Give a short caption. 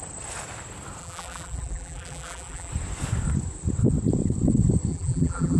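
Footsteps through tall grass and brush, with the stalks rustling against the legs, under a steady high-pitched tone.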